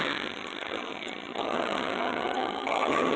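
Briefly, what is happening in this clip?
A bowling ball thuds onto the lane and rolls away.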